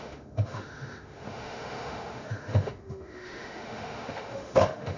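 Clothes dryer drum turned slowly by hand, its belt running over a newly fitted idler pulley: a faint steady rubbing, with a few soft knocks, the loudest about five seconds in.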